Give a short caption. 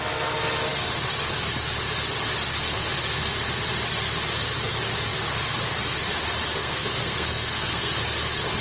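Passenger train running at speed, heard from an open coach door: wheels clattering over rail joints and points, settling into a steadier rolling noise.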